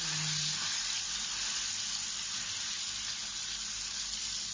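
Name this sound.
frying fish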